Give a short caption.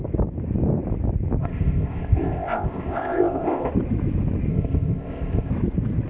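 Wind buffeting the microphone over the rumble and rattle of a mountain bike riding fast down a bumpy dirt trail.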